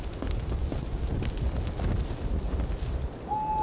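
Footsteps on hard ground: a scatter of irregular knocks over a low rumble, with a brief steady high tone near the end.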